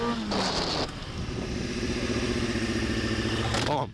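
Sport bike engine accelerating hard, the rev rising briefly before a shift into second gear about half a second in, then pulling steadily in second with wind noise. The engine note drops away suddenly near the end as the throttle is shut to go onto the front brake for a stoppie.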